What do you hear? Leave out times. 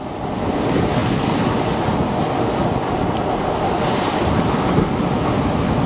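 A German Shepherd barking in short bursts of a few barks at a time, over a steady loud rush of wind and breaking surf.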